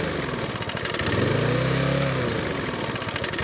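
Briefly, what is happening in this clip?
Hayter 41 lawnmower's small petrol engine running.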